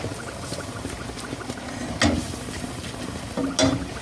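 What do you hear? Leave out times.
A spoon stirring and scraping a butter-and-flour roux in a stainless steel saucepan, with a faint sizzle as it cooks.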